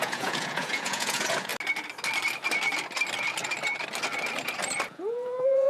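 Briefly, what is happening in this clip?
A row of prayer wheels being spun by hand one after another, a dense rattling clatter of the wheels turning on their spindles.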